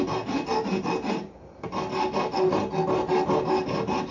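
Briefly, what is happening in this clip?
Hand file rasping across the cut end of a steel pintle bar clamped in a post vise, rounding it over.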